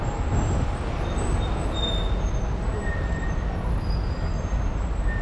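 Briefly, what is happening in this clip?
London bus on the move: a steady low engine and road rumble, with short high-pitched squeaks here and there.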